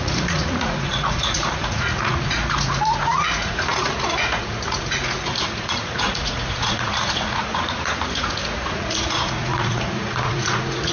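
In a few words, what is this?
dog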